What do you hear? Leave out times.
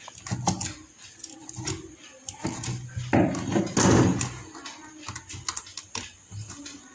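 Small clicks and taps of a hand tool and wires being worked on the screw terminals of an electrical switchboard while a connection is tightened.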